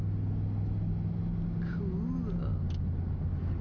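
Car engine and road noise while driving, a loud steady low drone whose note shifts slightly about two and a half seconds in.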